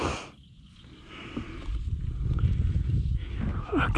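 Kayak paddling: a brief splash of the paddle blade in the water in the first half-second, then a low rumble of wind on the microphone that builds after about two seconds.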